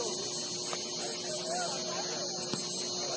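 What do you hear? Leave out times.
Steady electrical hum with a high, steady whine above it, and faint distant voices underneath.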